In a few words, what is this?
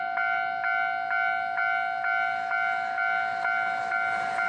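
level crossing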